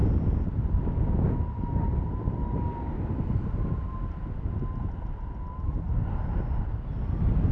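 Wind rushing and buffeting over the microphone in paraglider flight, steady and loud. Through it runs a thin, steady high tone that wavers slightly in pitch and fades out about five and a half seconds in.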